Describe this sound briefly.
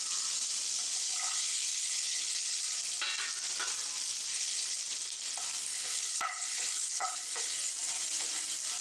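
Whole spices (bay leaf, cardamom, cinnamon, cloves, peppercorns, fennel and cumin) sizzling in melted butter in a non-stick pan, as they are tempered.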